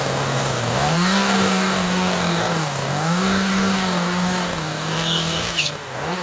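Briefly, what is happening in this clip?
Chainsaw carving wood. The engine runs at a steady high speed for most of it.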